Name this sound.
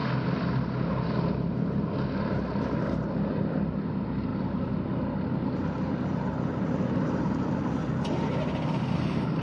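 aircraft engine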